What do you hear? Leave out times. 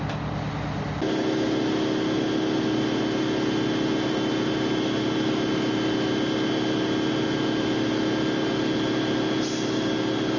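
ARFF crash-rescue truck's engine running hard and steady to drive its fire pump while its turret discharges a stream of foam solution, with a steady hiss of spray.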